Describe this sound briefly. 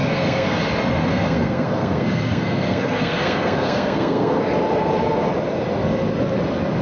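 Jet engines of an F/A-18F Super Hornet taxiing: a steady whine over a broad rush.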